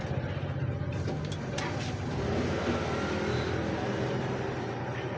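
Desktop PC powering on: a click near the start, then the CPU cooler and case fans spinning up into a steady whir over a low background hum.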